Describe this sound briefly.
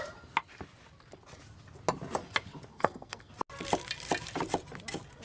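Cleavers and knives chopping on wooden chopping boards, an uneven run of sharp knocks as tomatoes and garlic are cut.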